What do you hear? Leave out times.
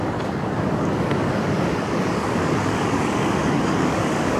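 Steady ocean surf with wind noise on the microphone.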